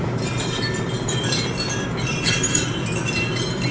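Wind chimes tinkling: a loose, irregular shower of small high clinks and short ringing tones as the hanging pieces knock together.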